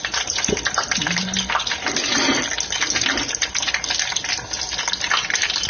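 Battered shrimp deep-frying in hot oil: a steady sizzle with many sharp crackles and pops.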